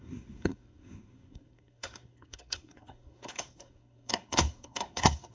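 Spacebar of a 1925 AEG Mignon 4 index typewriter pressed over and over, its escapement clicking as the carriage steps along. A few scattered clicks at first, then a quicker run of clicks in the second half.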